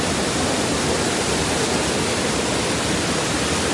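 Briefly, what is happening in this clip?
Heavy rain pouring down, mixed with the rush of a hill stream in flood, making a loud, steady hiss.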